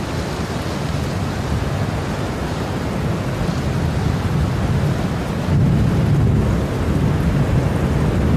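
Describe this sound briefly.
Steady rain with rolls of thunder.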